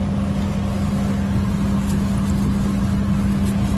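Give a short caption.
A motor vehicle engine running steadily.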